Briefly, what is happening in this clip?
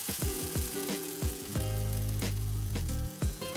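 Lotus root slices sizzling as they fry in a frying pan.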